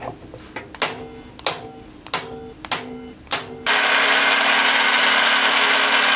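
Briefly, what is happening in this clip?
Steel being machined.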